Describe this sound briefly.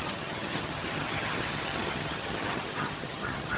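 Steady outdoor hiss with a few light metal clinks as a wire grill rack is set over a clay charcoal stove.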